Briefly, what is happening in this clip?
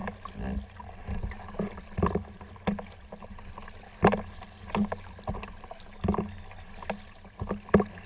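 Kayak paddling: the paddle blades dipping and pulling through the water in a steady rhythm.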